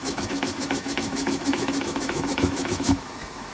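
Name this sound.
rubbing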